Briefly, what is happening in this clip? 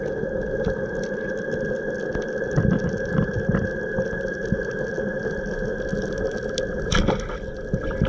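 Underwater sound picked up by a diver's camera.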